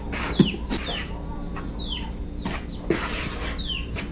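Chickens calling with repeated short, high notes that fall in pitch, over the intermittent scraping of flour and dry ingredients being stirred in a bowl.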